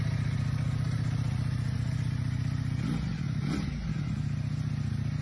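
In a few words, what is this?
motorcycle engine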